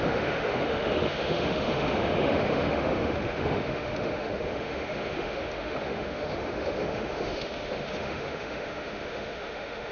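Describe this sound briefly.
Wind rushing over a bicycle-mounted camera's microphone while riding, mixed with road and city traffic noise.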